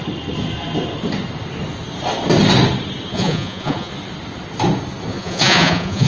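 PVC ceiling panel being pushed and knocked into place by hand: irregular scrapes, knocks and clicks of the plastic. The loudest is a sharp knock about three-quarters of the way through, followed by a few more.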